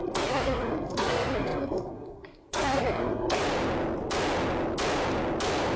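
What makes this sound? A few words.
pistol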